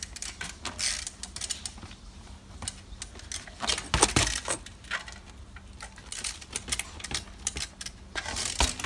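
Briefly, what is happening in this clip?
Trials bicycle's freewheel hub ratcheting with rapid clicks as the rider pedals and hops the bike, with sharp knocks as the wheels strike the ground and ledge.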